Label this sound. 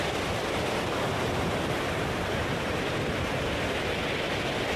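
ocean waves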